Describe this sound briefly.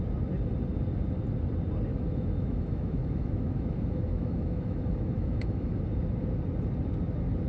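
Steady low roar of an airliner's jet engines and rushing air, heard from inside the passenger cabin.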